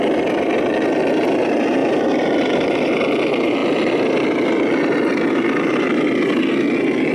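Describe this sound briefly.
Radio-controlled Ford F-350 scale truck running continuously with a steady engine sound, its pitch wavering with the throttle as it crawls through mud and water.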